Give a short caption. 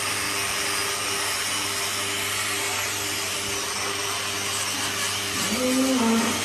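Hand-held electric angle grinder with a hoof-trimming disc running steadily against a cow's hoof, its high whine wavering slightly as it is worked over the horn, with a steady low hum beneath.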